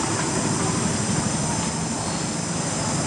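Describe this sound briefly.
A faint, steady, high-pitched insect chorus.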